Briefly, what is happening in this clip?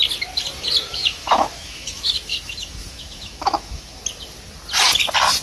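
A brood of young chicks peeping continuously in short, high chirps.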